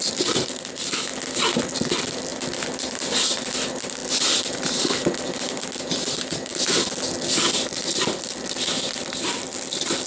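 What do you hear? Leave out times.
Sesame seeds being dry-roasted in a pan and stirred, the seeds rustling and scraping against the pan with a dense run of small crackling clicks.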